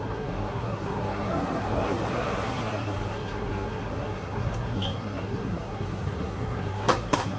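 Steady low hum of a convenience store's glass-door drink coolers, with two sharp clacks close together near the end as a cooler door and bottles are handled.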